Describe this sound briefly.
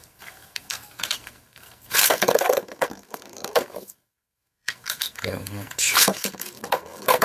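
Two metal-wheeled Beyblade spinning tops, Storm Pegasus 105RF and Lightning L-Drago 100HF, spinning in a plastic stadium.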